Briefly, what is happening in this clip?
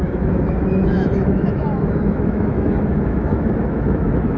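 Vintage R1 subway car running through a tunnel.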